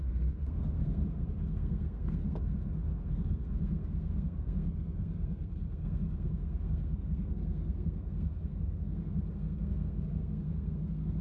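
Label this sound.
airplane engine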